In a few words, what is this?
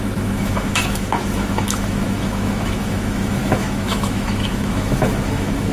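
hand mixing food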